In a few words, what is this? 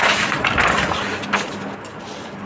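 paper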